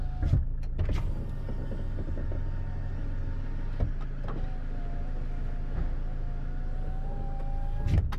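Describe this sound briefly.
Electric window motor in the door of a 2009 SsangYong Actyon Sports whining as the glass travels, in two runs.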